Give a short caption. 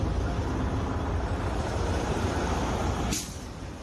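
Steady loud roadside traffic noise, a rush with a low rumble from vehicles on the road.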